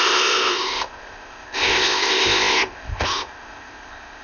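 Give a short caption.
Electric power tool motor running in three bursts.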